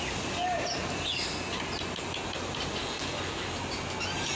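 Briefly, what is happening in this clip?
Blue-crowned hanging parrot chirping.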